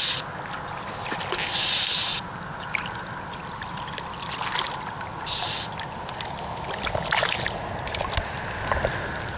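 Fly line being stripped in by hand through the rod guides, three short hissing rasps at intervals. A few sharp clicks come near the end.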